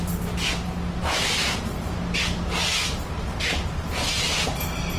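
Irregular short scraping and shuffling noises as a vending machine is manoeuvred onto a hand truck, a rush of noise every half second to a second, over a steady low hum.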